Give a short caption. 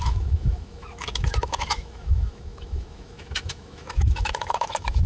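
A plastic spoon scraping and knocking against a plastic pot and mixing bowl while scooping out thick hair-mask cream: irregular clicks and scrapes over dull handling bumps.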